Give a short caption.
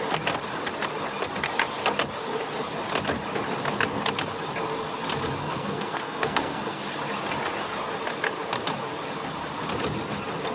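A 7.25-inch gauge miniature steam train running along its track, heard from aboard a carriage: a steady running noise with many sharp clicks and rattles from the wheels and carriages.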